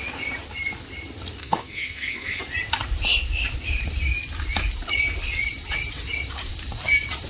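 Steady high-pitched insect chirring that pulses in a fast rhythm and grows louder from about halfway, with a string of short repeated chirps over it and a soft low rumble in the second half.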